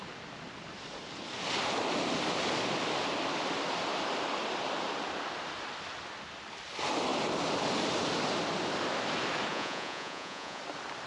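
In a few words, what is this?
waves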